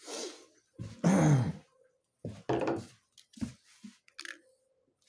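Kitchen handling noises: a pull-out drawer sliding shut, then a few short knocks and rustles as a plastic bowl and a crinkly chip bag are set down on a wooden table.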